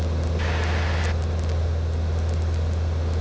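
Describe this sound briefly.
A light aircraft's piston engine and propeller droning steadily in cruise, heard inside the cockpit, deep and even throughout.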